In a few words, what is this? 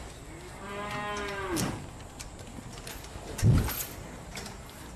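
cow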